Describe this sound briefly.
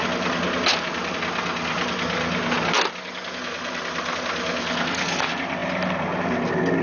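Pickup truck engine running and revving through a mud hole, heard from inside the cab, its pitch rising and falling.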